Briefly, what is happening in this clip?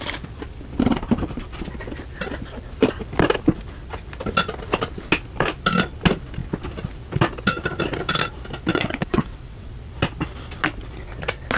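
A motorcycle front tire being worked onto its metal wheel rim by hand. Irregular clicks and knocks against the rim.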